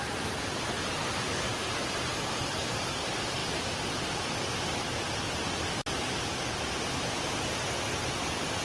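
Tirathgarh waterfall: water pouring down a stepped sandstone cliff face, a steady loud rush. The sound cuts out for an instant about six seconds in.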